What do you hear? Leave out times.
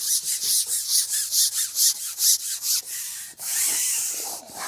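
A carbon fishing pole being shipped out hand over hand, its sections sliding through the hands.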